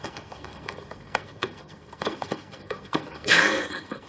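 Fingers scratching and prying at the cardboard door of a Kinder advent calendar: small clicks and scrapes of card, with a louder rustle about three and a half seconds in as the door works loose.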